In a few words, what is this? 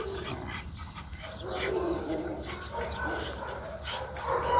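dog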